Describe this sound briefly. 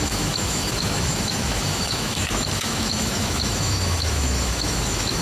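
Night insects.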